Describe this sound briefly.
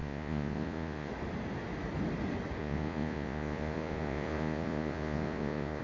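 Seoul Subway Line 1 express electric train pulling into the station.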